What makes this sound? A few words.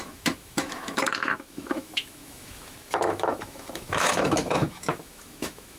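screwdriver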